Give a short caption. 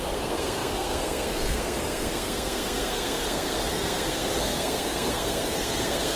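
Waterfall running: a steady rush of falling water.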